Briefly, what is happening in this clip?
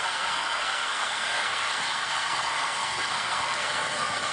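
Kitchen sink sprayer running steadily, water splashing through a dishwasher's fine filter and onto a stainless steel sink and drain: a constant hiss.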